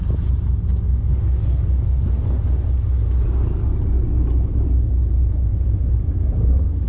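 Steady low rumble of a boat engine idling, with wind noise on the microphone.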